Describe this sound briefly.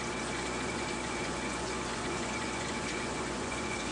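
Steady running and trickling water from a large aquarium's filtration, with a faint constant hum and a few small ticks.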